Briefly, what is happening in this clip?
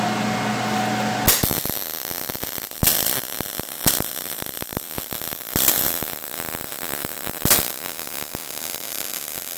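MIG welding arc (.030 ER70S-6 wire, C-25 shielding gas) running a bead on galvanized sheet steel.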